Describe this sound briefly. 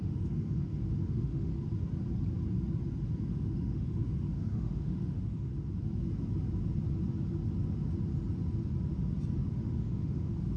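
Steady low cabin rumble of a Boeing 777-300ER on approach with flaps extended, from its GE90 engines and the rushing air, with a faint steady whine above it.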